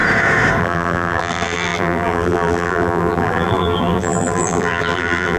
Ringing bells and crows concert during Easter period.
From my window confinement time.
AT4021 in ORTF, Sound device Mixpre6 no processing.